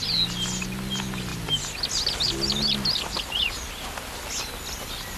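Small birds chirping and twittering throughout, with two low, drawn-out animal calls: a long one lasting nearly two seconds near the start and a shorter one about two and a half seconds in.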